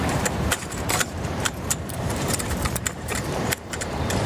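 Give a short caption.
Irregular metallic clicks and clinks of a sailboat's lifeline gate fittings as the gate is closed and its pins are pushed in, over a steady low rumble.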